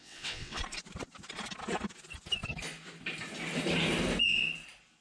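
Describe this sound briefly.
Chain and engine hoist clanking and rattling as the cast-iron cylinder head is lifted off an International 986 tractor's six-cylinder diesel engine.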